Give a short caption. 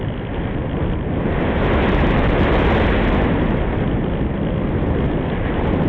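Wind rushing over the microphone of an RC glider's onboard camera in flight: a loud, steady airflow rush that swells louder a few times as the model turns and changes speed.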